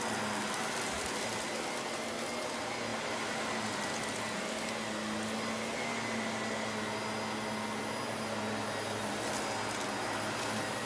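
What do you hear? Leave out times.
Vacuum cleaner running steadily.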